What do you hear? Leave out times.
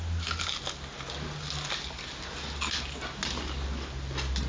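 Close-up eating sounds: a person biting, tearing and chewing a fried chicken wing.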